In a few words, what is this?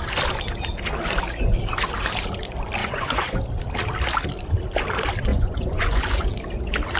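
kayak paddle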